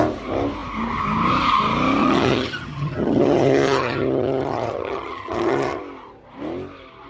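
A car's engine revving hard, its pitch rising and falling again and again, while the spinning wheels skid and spray dirt and gravel in a burnout. The sound fades near the end as the car slides away.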